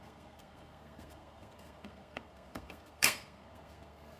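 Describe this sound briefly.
Metal case of a C1-94 oscilloscope being handled and slid back over its chassis.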